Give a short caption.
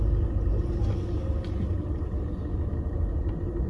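Low, steady rumble of a car's engine and road noise heard from inside the cabin while driving, easing off gradually.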